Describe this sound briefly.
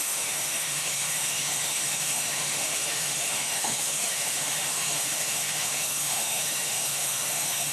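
A large vertical band sawmill running steadily, its drive and blade giving an even mechanical hum and whir.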